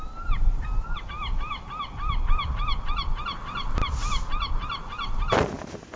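A gull calling over the sea: a few drawn-out notes, then a rapid run of short yelping calls at about four a second, over a low rumble. The calls stop near the end, where a loud whoosh comes in.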